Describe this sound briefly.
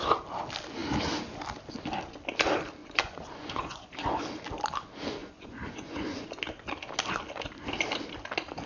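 Close-miked eating of pizza with minced meat: irregular bites, crunches and chewing mouth sounds.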